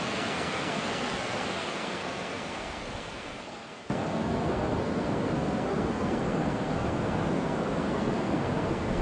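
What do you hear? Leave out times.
River water rushing over a rocky riffle: a steady rush that fades down.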